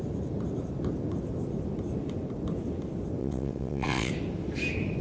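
Light taps and scratches of a stylus writing on an interactive display board, a few faint ticks spread over the first three seconds, over a steady low room hum; a couple of soft rustles near the end.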